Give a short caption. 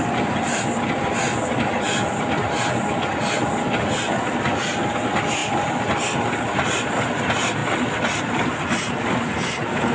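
Heidelberg two-colour offset printing press running.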